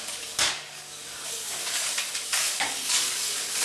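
Sausages frying in a pan, with a steady sizzle. A sharp knock about half a second in, and another near two and a half seconds in.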